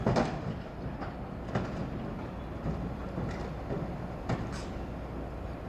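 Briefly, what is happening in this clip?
Excavator grapple demolishing a scrapped subway car: metal clanks and scraping over a steady low rumble.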